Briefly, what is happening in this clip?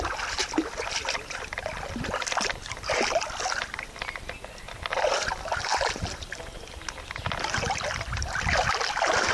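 A dog wading in shallow water, its paws and muzzle making irregular light splashes and sloshing.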